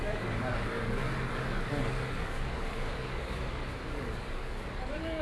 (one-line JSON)
{"title": "Songjiang Rd., Zhongshan Dist. - walking on the Road", "date": "2014-01-20 16:08:00", "description": "Walking in the small streets, Traffic Sound, Various shops voices, Binaural recordings, Zoom H4n+ Soundman OKM II", "latitude": "25.06", "longitude": "121.53", "timezone": "Asia/Taipei"}